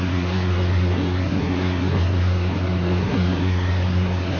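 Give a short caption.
Harbour ferry's engines running at cruising speed, a steady low drone, over the rushing wash of the churning wake behind the stern.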